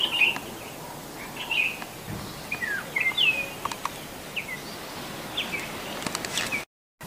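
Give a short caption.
Small birds chirping and twittering in many quick, short calls.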